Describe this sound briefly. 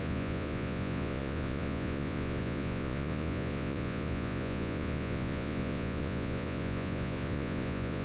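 Mountain river rushing steadily over boulders, an even, unbroken sound of water.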